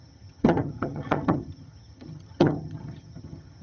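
Sudden hollow knocks and thumps: a heavy one under a second in, several lighter knocks just after it, and another heavy one near the middle, over a steady thin high tone.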